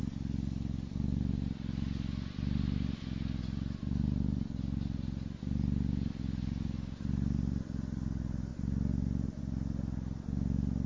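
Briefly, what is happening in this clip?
Domestic cat purring close to the microphone.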